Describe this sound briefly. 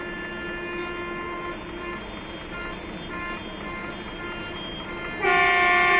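Coach air horns held in long, loud blasts in protest.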